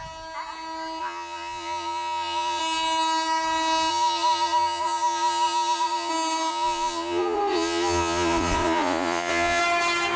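Horn of an Indian Railways WAP-7 electric locomotive sounding one long, continuous blast as the train approaches at speed. Its pitch drops as the locomotive passes, between about seven and nine seconds in. The rushing, rattling noise of the coaches going by at speed then rises while the horn carries on in broken blasts.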